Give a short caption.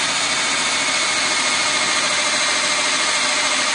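Cordless drill boring through a softwood leg into the thick plastic wall of a 55-gallon barrel.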